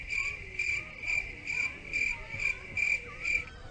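High-pitched pulsing chirp at a steady pitch, about two to three pulses a second, stopping abruptly near the end.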